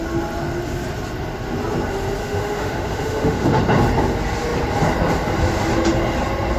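Electric commuter train running along the line, heard from just behind the driver's cab: a steady rumble of wheels on rail with a low motor hum, and a brief clatter over rail joints about three and a half seconds in.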